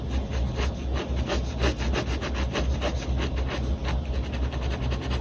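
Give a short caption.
Pen scratching on sketchbook paper in rapid, short hatching strokes, faint, over a steady low hum.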